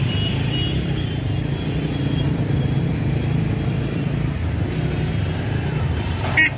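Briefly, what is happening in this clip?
Slow, congested street traffic.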